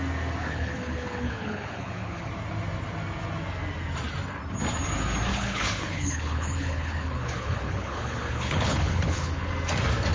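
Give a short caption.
Bridgeport split-body automated side loader garbage truck drives up with its engine running, its pitch rising and falling as it approaches. It pulls up to the curb, and its air brakes hiss sharply several times as it stops and creeps along the carts.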